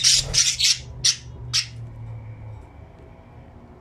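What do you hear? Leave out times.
A group of budgerigars chirping and chattering in short bursts of high, rapid warbling, with brief pauses between the bursts.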